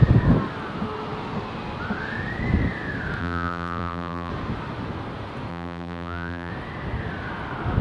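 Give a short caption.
Emergency sirens on a fire engine and rescue vehicle responding.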